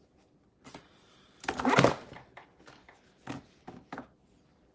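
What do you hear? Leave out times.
Paper and writing things being handled.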